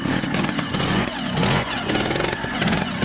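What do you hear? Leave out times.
Scorpa trials motorcycle engine revving up and down in short blips as the bike is ridden over rocks.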